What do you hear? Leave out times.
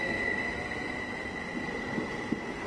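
CFL class 2300 Stadler KISS double-deck electric multiple unit pulling out past the platform: rolling rumble with a steady high whine, both fading as the train draws away.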